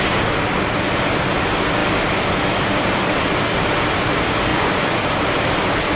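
Snack pellet production line machinery running: a loud, steady mechanical noise with a faint constant hum, from the conveyors and their motors.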